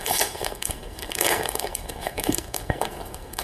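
Hockey card pack wrapper being torn open and crinkled by hand: irregular crackling and tearing, thickest in the first second or so, then scattered crinkles that thin out toward the end.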